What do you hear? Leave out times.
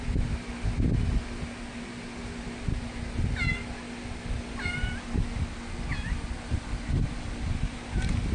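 Kitten mewing.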